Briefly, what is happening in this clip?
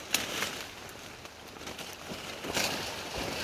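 Salal leaves rustling and stems snapping as a bunch of cut salal is handled close by, with a few sharp snaps standing out over a steady rustle.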